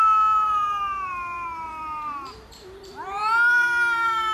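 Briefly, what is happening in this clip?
Two cats yowling at each other face to face: several long, drawn-out, wavering yowls one after another with short gaps between them, the threat calls of a standoff between cats.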